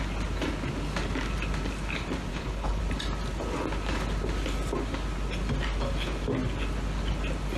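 A person eating with his hands close to the microphone: irregular soft clicks and smacks of chewing and biting, with fingers picking food from a plate.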